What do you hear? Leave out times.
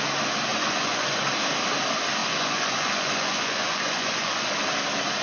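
Water pouring down a small stone ledge into shallow water: a steady rushing hiss.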